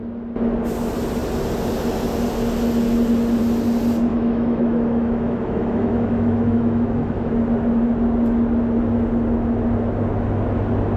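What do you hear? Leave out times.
Paint spray booth air handling.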